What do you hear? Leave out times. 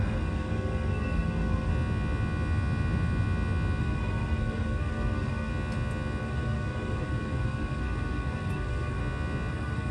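Airplane cabin noise from a window seat.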